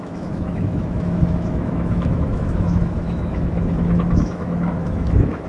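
Seawater lapping and trickling against a moored boat's hull and the quay, over a steady low hum.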